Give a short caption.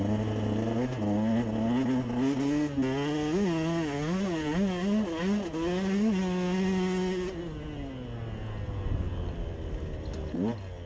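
Dirt bike engine being ridden hard, its pitch rising and falling as the throttle is worked over the bumps.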